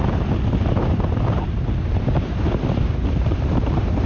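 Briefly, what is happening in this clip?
Heavy, steady wind rush on the microphone of a camera on a BMW R1250GS Adventure motorcycle riding at road speed, with a deep rumble underneath from the bike and the road.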